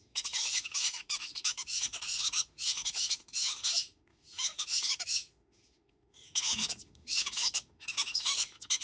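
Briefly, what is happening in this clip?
Green-cheeked conure chicks giving harsh, hissing begging calls in rapid repeated bursts while being hand-fed, with a few faint low thumps in the background.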